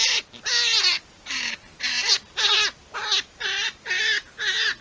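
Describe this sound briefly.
Brown hare screaming in distress while held in a snare.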